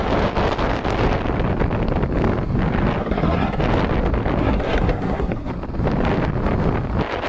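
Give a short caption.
Wind buffeting a cheap lavalier microphone on a Honda CB125R motorcycle at road speed, a dense rushing noise.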